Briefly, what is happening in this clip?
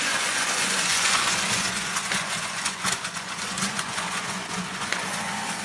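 O gauge toy electric trains running on the layout: motors humming and metal wheels clattering over tinplate track, with many small clicks.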